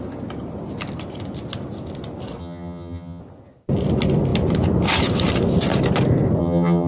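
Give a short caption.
Plastic packaging being handled and torn open to free a wired computer mouse, with crinkling and sharp crackles.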